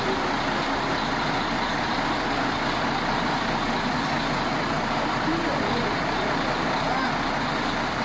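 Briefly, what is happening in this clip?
Forklift engine running steadily.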